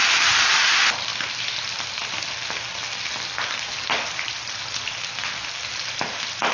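Cubed pork belly sizzling in a wok as it sears in its own rendered fat. The sizzle is loud at first, drops suddenly about half a second in, then keeps up as a softer, steady sizzle with occasional sharp pops. The sound is that of the fat being rendered out while the pork browns.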